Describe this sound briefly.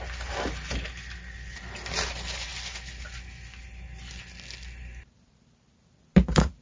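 Leafy greens being scraped and slid out of a pan onto a ceramic plate: rustling and scraping over a low hum, which stops abruptly.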